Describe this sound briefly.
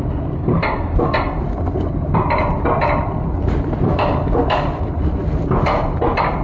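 Mountain coaster sled being hauled up the lift section of its rails.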